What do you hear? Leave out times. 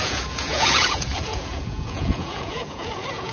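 RC rock crawler's Castle brushless motor and geared drivetrain whirring in several short throttle bursts with pauses between, as the crawler works over tree roots.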